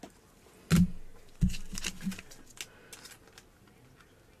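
Trading cards and their plastic holders being handled on a table: two dull knocks about half a second apart as they are set down, with light clicks and rustles.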